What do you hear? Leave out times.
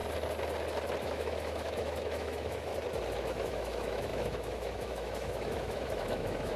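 A truck engine running steadily, an even drone with no change in pitch.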